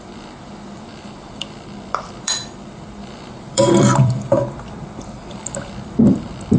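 A metal ladle clinking and knocking against a metal pot and a ceramic bowl as soup is ladled into the bowl. There are scattered clicks, a cluster of clatter about four seconds in, and sharper knocks near the end, the last one ringing briefly.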